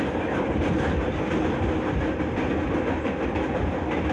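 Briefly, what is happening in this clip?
Vintage New York City subway train running along the line, heard from aboard.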